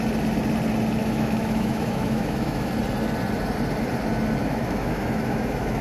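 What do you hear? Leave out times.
An Indian Railways WAP-7 electric locomotive and its coaches rolling past close by: a steady rumble of wheels on rail.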